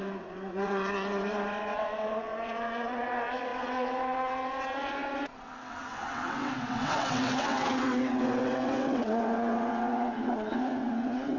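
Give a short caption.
Rally car engines at full throttle on a tarmac stage, the note climbing and dropping again and again through gear changes as the cars come through.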